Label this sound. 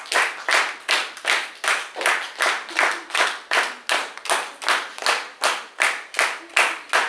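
clapping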